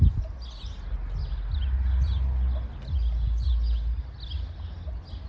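Small birds chirping over and over in the background, short falling chirps, over a low steady rumble. There is a single thump about a third of a second in.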